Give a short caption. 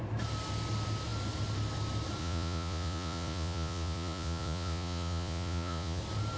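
A 2011 NABI 40-SFW transit bus heard from on board, its Cummins ISL9 diesel engine running steadily.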